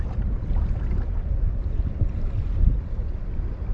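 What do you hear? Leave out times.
Wind buffeting the microphone over choppy lake water, a steady low rumble with small waves lapping at a drifting boat, and a few brief sharp ticks.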